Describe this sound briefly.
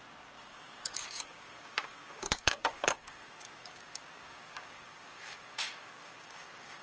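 Scattered clicks and clinks of metal hand tools, a socket wrench with extension and an adjustable wrench, being handled at the mower's carburetor mounting nuts.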